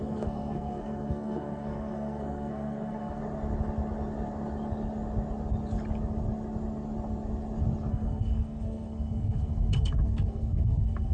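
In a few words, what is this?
boat motor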